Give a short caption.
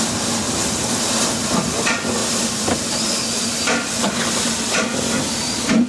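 Narrow-gauge steam locomotive 101.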